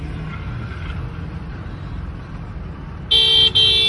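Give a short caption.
Car driving with a steady low road and engine rumble heard from inside the cabin.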